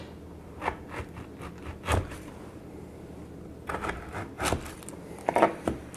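Chef's knife pressed down through a thick, chilled slab of chocolate granola bar on a wooden cutting board: a series of short crunching, scraping cuts, the blade knocking on the board, loudest a little before the end.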